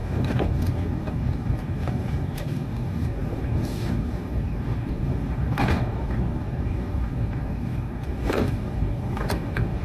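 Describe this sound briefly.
Scattered clicks and knocks of parts and tools being handled while the car's radiator cooling fan assembly is worked loose.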